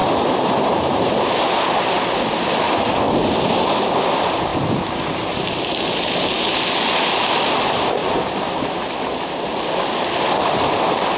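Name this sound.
sea waves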